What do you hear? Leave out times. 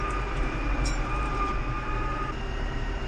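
Tractor engine running under load, heard from inside the cab, with a steady low rumble and a whine that rises and falls in pitch as the tractor drives.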